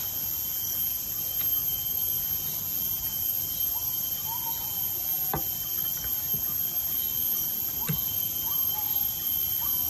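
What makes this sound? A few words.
insect drone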